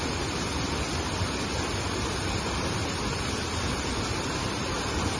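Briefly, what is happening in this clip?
Waterfall: a steady, loud rush of falling water, its tone shifting abruptly a few times.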